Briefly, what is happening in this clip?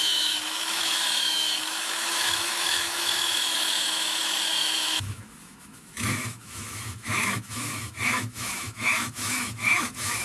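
Quick hand strokes of a steel blade on sandpaper.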